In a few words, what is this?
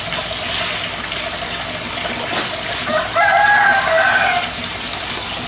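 rooster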